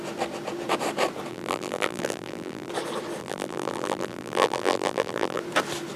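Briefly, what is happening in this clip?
Fountain pen nib moving over journal paper in cursive handwriting: faint, soft scratching strokes.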